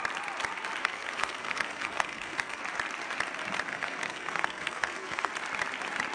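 Audience applauding: dense, steady clapping from a crowd of spectators.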